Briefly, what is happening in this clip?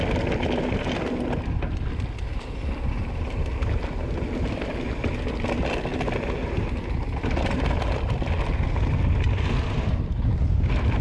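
Propain Tyee enduro mountain bike riding down a dry dirt trail: tyres rolling over the ground with wind on the action camera's microphone, and frequent knocks and rattles from the bike over bumps.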